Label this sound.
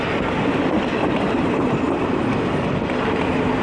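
steam train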